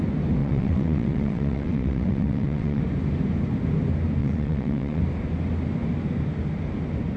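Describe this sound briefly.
Korail Class 341000 electric multiple unit on Seoul Subway Line 4 pulling into a station.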